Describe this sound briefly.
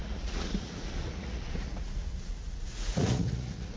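Plastic trash bags rustling and shifting as they are handled inside a dumpster, with heavy rubbing on the microphone and a few dull knocks.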